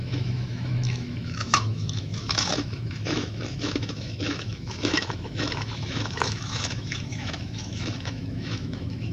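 Hard chunks of snowball ice being bitten and chewed right at the microphone, crunching several times a second, with the sharpest crunch a little under two seconds in. A steady low hum runs underneath.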